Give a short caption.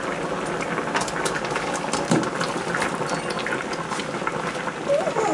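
Coconut-juice fish curry simmering and bubbling in a frying pan while fried fish pieces are slid off a plate into it. A few sharp clicks sound over the bubbling.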